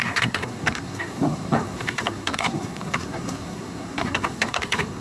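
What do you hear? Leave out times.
Typing on a USB computer keyboard: irregular runs of quick key clicks with short pauses between them as a shell command is keyed in, over a faint low hum.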